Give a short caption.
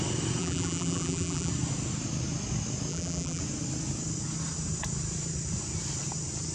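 Steady low hum of a motor vehicle engine running, with a constant high-pitched buzz above it and a few faint clicks.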